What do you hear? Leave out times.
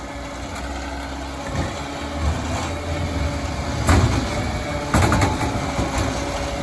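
Diesel engines of garbage trucks, a Peterbilt 520 automated side-loader and a Mack LE rear-loader, running and revving up and down as they move along the street.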